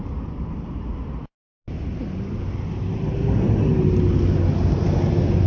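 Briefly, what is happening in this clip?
Road traffic.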